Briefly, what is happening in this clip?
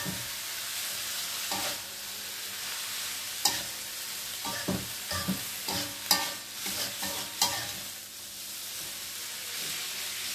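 Sliced mushrooms sizzling as they are stir-fried in a metal wok, with a metal spatula scraping and clinking against the pan at irregular intervals.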